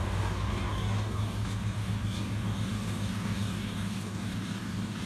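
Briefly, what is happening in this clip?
BR Class 42 'Warship' diesel-hydraulic locomotive D832 'Onslaught' pulling away close by, its twin Maybach V12 engines under power.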